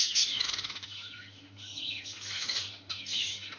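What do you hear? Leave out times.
Several budgerigars chattering and chirping together in a continuous warbling twitter.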